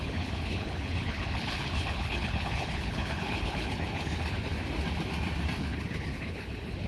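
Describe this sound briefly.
Freight railcars of a long mixed freight train rolling past, their steel wheels on the rails making a steady, loud rumble.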